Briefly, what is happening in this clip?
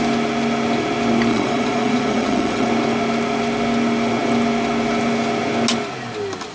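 ТВ16 lathe running with a steady hum and whine while a knurling wheel rolls a pattern into a small steel screw blank.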